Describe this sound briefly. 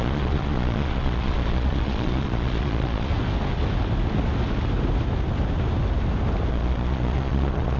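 Car driving at expressway speed on a rain-wet road: steady tyre hiss and low rumble, with wind noise on the microphone.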